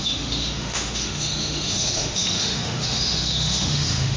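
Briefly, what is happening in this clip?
Birds chirping busily in the background, over a steady low hum.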